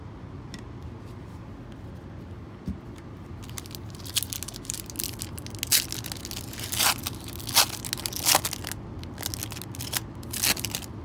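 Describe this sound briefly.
A foil trading-card pack wrapper being torn open and crinkled by hand.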